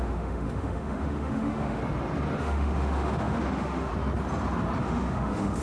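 Low, steady rumble of background noise, swelling about three seconds in, with a single sharp click near the end.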